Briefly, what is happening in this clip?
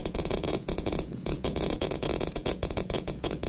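Radiation counter (Geiger counter) loudspeaker clicking rapidly and irregularly, one click for each pulse from the probe, as beta and gamma radiation from a cobalt-60 source passes straight through a sheet of paper, at about 300 to 400 counts a minute. A steady hiss sits under the clicks.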